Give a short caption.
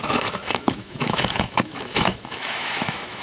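Paper and plastic parcel packaging crinkling and rustling as it is handled, with scattered sharp clicks.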